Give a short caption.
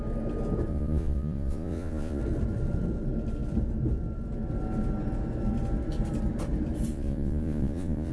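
Tram running along the track, heard from on board: steady low rumble of wheels on rails.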